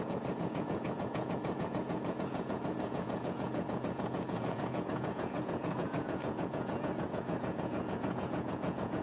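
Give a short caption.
Brother SE425 embroidery machine stitching an embroidery design, the needle running at a steady rapid rate.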